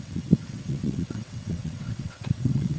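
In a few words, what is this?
rifle shot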